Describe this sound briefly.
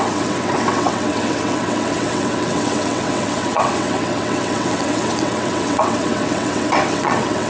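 Sugar syrup boiling down to caramel in a stainless-steel saucepan over a gas flame, a steady bubbling hiss, while a wooden spoon stirs it and knocks against the pan now and then in sharp single clicks.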